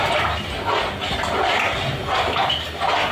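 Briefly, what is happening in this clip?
Hands squeezing and stirring ground meal in water in a metal pot.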